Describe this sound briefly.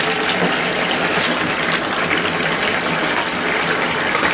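Thick spiced yogurt gravy bubbling and sizzling steadily in a pot, with a few sharp clicks of a spatula against the pot as the mutton leg pieces are laid in.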